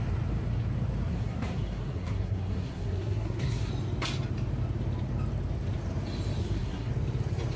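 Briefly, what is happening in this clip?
Steady low rumble of street traffic beside a food stall, with a few sharp clicks and knocks.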